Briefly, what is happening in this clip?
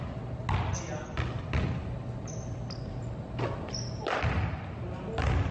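Basketball bouncing on a hardwood gym floor at an irregular pace, each bounce echoing around the hall, with short high squeaks in between.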